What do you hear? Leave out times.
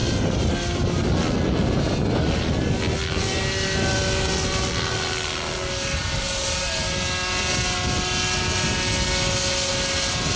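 Radio-controlled model helicopter flying, its rotor and motor whine rising and falling in pitch as it manoeuvres, with swells of rotor noise as it passes.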